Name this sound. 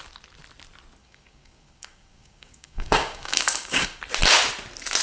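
slime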